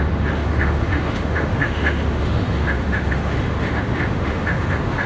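Ducks on a pond quacking, a steady string of short calls a few per second.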